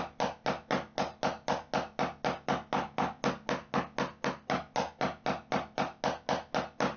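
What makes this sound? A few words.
practice pad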